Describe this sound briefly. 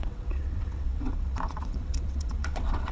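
Plastic pluggable terminal-block connectors being handled and fitted onto the pin header at the back of a rack-mount audio monitor panel.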